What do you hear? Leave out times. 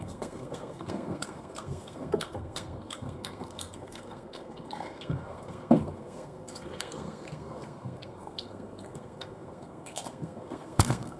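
Metal forks scraping and clinking against a metal baking tray of nachos as people eat from it: scattered small clinks and scrapes, with a few louder clatters.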